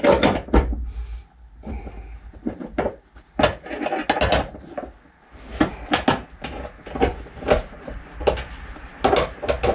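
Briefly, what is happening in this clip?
Irregular metallic clinks and knocks of steel bolts and a spanner being handled, as the seat-base bolts are fitted back in and tightened.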